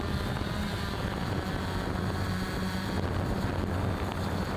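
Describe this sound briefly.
Multirotor drone's electric motors and propellers running steadily, heard up close from the drone itself. The whine drifts slightly up and down in pitch as it manoeuvres.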